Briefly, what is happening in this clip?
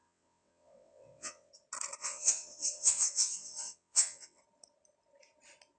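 African grey parrot cracking and chewing sunflower seeds with its beak.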